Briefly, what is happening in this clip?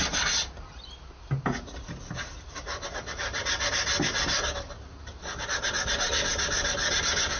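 An 80CrV2 steel scandi-grind knife blade being rubbed back and forth on 600-grit wet/dry sandpaper lubricated with WD-40: a scratchy rasp of quick strokes in long runs, broken by several short pauses.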